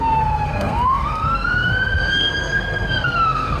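An emergency-vehicle siren wailing slowly. The tone falls at first, then rises and holds for about two seconds, then begins falling again, over a low rumble of road traffic.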